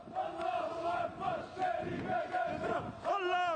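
A group of men chanting and singing together in loud celebration, many voices at once.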